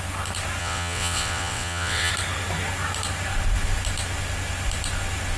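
Computer mouse clicking about once a second as points are placed one after another on a map, each click a quick double tick. A few dull low thumps come about two-thirds of the way in and again near the end, over a steady low hum.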